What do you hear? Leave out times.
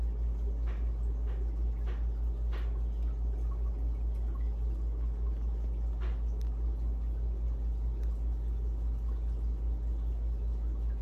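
Steady low hum throughout.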